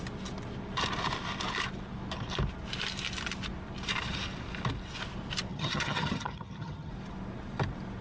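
Paper wrappers and a fast-food bag rustling and crinkling in several bursts as they are handled, with a few sharp knocks of items being set down, over the steady low hum of a car idling.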